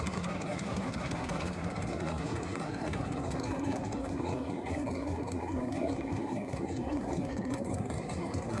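Fishing boat's engine idling steadily, an even low hum.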